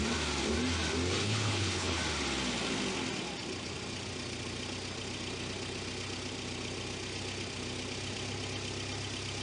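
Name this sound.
car engine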